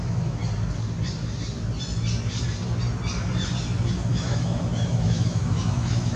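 Rapid high-pitched animal squawks and chirps, several a second, over a steady low hum.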